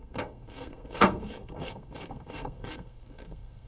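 5/16-inch screws being driven back into a 1985 Ford F-150's blower motor mounting flange with a hand socket tool: a quick run of short strokes, about three a second, that stops a little after three seconds in.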